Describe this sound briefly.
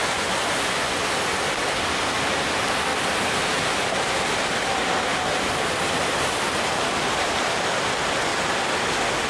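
Ocean surf breaking.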